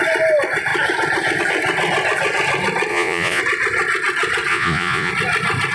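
Diesel engine of a concrete mixer running steadily, with a rapid, even chugging beat.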